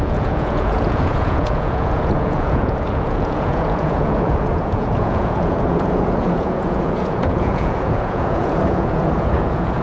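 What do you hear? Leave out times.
Wind buffeting a GoPro Hero 8's microphone while kayaking: a loud, steady rushing rumble.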